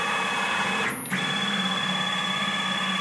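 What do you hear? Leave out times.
Z-axis drive motor of a CNC-converted Grizzly G0704 milling machine moving the head along the column, a steady whine with several pitches.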